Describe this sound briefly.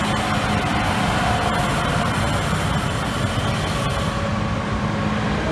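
Street traffic.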